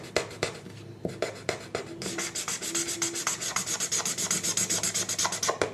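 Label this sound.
drawing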